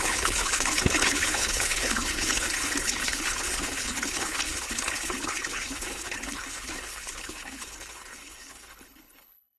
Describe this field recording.
A small fountain in the center of the Hévillers village.